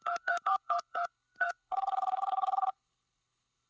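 Phone keypad tones as a number is dialled: about seven short two-note beeps in quick succession. These are followed by one burst of a pulsing ringing tone lasting about a second, as the call rings out.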